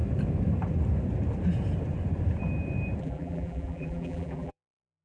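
Moving car's steady low rumble of road and wind noise. The sound cuts off abruptly to silence about four and a half seconds in.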